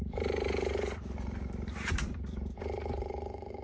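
A cheetah purring close to the microphone, a steady low pulsing that swells in two louder stretches with its breaths. There is a short sharp click about two seconds in.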